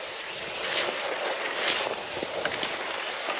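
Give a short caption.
Cross-country skis scraping and hissing over hard, icy snow.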